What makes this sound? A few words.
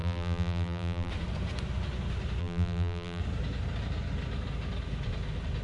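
truck engine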